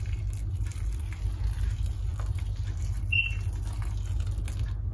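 Hot water poured from a kettle onto rice in a wide pan: a faint, steady patter. A brief high chirp sounds about three seconds in.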